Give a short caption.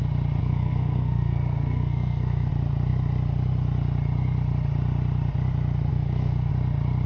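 Motorcycle engine running at a steady low note, without revving up or down.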